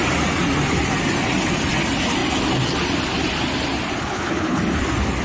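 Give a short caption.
Steady rushing and splashing of floodwater as an SUV drives through it, with its engine running underneath.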